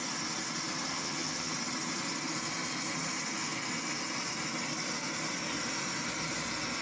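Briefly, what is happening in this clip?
Gas brazing torch burning with a steady, even hiss as an access valve is brazed onto a refrigerator compressor's tube.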